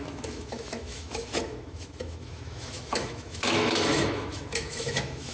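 Handling noise in a sink cabinet: scattered clicks, knocks and rubbing as a corrugated plastic drain hose is moved into place, with the loudest knock about three and a half seconds in.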